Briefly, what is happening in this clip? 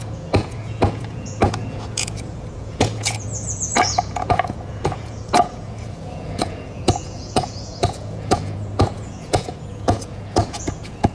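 A blade chopping into a piece of wood, roughing out a wooden spoon blank.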